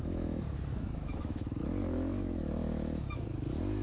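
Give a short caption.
Enduro dirt bike engine revving up and down without a break as the throttle is worked along the trail, with scattered knocks and clatter from the bike over the ground.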